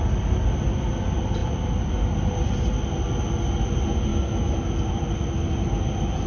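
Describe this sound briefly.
E6 series Shinkansen's Hitachi IGBT VVVF inverter and traction motors whining over a steady rumble of wheels on rail.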